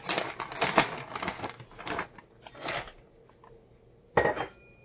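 Plastic bag of halved pecans crinkling and the nuts clattering as they are poured and handled, for about three seconds. Near the end comes one sharp clink with a short ring.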